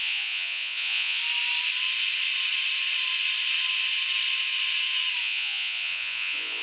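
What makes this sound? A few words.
angle grinder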